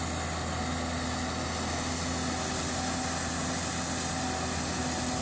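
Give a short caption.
Caterpillar E120B excavator's diesel engine running steadily as the machine works, with a few steady tones above it that shift in pitch now and then as the boom and swing move.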